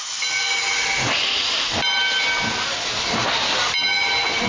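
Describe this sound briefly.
Steam locomotive No. 40, a 2-6-2, pulling away from a station: hissing steam with regular exhaust beats.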